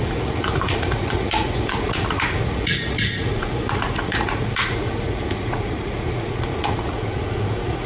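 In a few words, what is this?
spoon and pot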